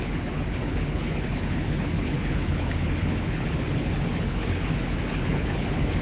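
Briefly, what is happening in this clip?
Wind buffeting the microphone over open sea, with the wash of waves: a steady, low rumble and hiss.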